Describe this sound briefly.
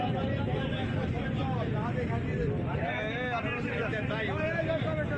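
People's voices talking over the steady low drone of a river launch's engine.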